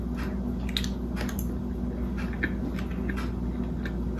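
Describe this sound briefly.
A man chewing mouthfuls of corn chip salad, with scattered soft crunches of Fritos corn chips and lettuce, over a steady low hum.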